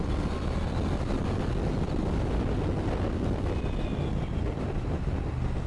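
Wind rushing over the microphone as a Triumph Bonneville T120 is ridden hard, its 1200 cc parallel-twin engine running underneath. The engine's low steady note comes through more clearly near the end.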